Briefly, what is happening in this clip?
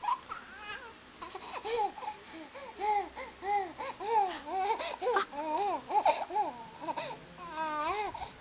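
A baby laughing and babbling in a string of short, high-pitched syllables.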